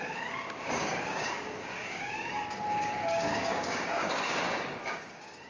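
Steel coal wagon rolling slowly into a wagon tippler, its wheels squealing and knocking on the rails, over a warning siren that gives a rising whoop about twice a second. A short burst of hissing comes about four seconds in.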